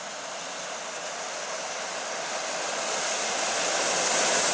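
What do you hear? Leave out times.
LNER Peppercorn A1 Pacific steam locomotive 60163 Tornado and its train of coaches passing. A hiss grows steadily louder as it approaches.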